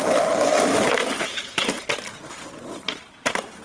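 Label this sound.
skateboard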